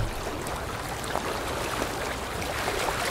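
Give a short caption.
Background ambience of flowing water.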